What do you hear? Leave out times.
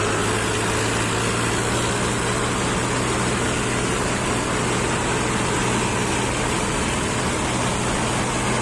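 Tractor engine running steadily at road speed, a constant low drone under heavy wind and road noise heard from the driver's seat.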